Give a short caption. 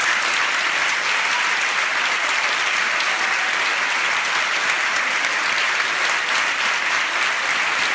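Sustained, dense applause from a hall audience and the cast on stage clapping, steady and loud without a break.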